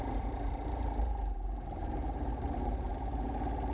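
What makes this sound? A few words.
scooter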